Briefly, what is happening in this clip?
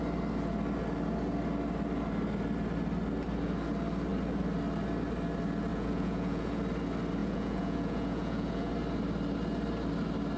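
Engine of a small four-wheel-drive tractor running at a steady speed while it drives across the field, heard close up from the seat.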